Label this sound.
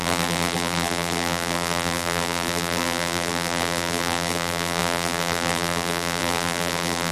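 river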